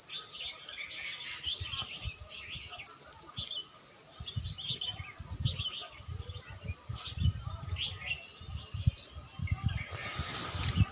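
Birds chirping and calling in short repeated phrases over a steady high insect drone, with low buffeting on the microphone in the second half.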